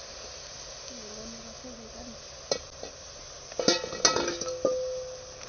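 Chopped greens sizzling steadily in an aluminium pot. From about two and a half seconds in, aluminium pots and a lid knock together in a run of sharp metallic clanks, the loudest a second later, some ringing on briefly.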